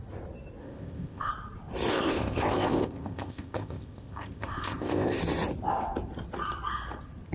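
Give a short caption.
A person slurping up forkfuls of black bean noodles: a run of short, hissy slurps.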